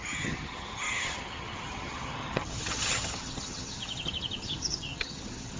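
A crow cawing twice, about a second apart. About four seconds in, a small bird gives a quick trill of even notes, followed by a few thin high chirps.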